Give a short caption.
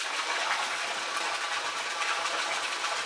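A stream of water from a fill pipe pouring into a concrete koi tank and splashing on the surface, fresh water being added to the tank.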